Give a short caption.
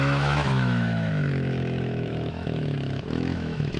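Honda CRF110F pit bike's small single-cylinder four-stroke engine being ridden hard, the revs rising and falling again and again with each burst of throttle.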